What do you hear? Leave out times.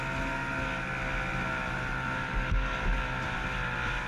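Yamato 102 two-stroke racing outboard on a small hydroplane running flat out at a steady pitch that wavers only slightly, with wind on the microphone.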